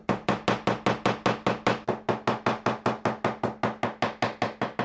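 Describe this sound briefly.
Small leatherworking hammer tapping a stitched leather piece on a hard block: one light tap.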